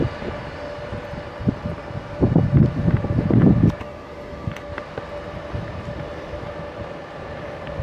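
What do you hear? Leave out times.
Bombardier TRAXX Class 185 electric locomotive running light at low speed.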